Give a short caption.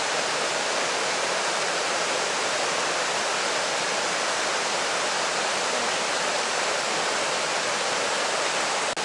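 Sable Falls, a waterfall cascading down rock ledges, making a steady rushing hiss with little low rumble.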